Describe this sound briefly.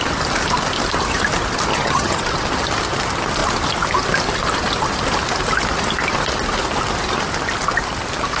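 Steady rain falling on a lake: an even hiss of water with many small, distinct drop impacts throughout.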